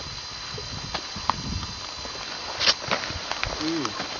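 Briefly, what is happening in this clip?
Footsteps and stones knocking on rocky, gravelly ground: scattered light clicks and knocks over a steady hiss.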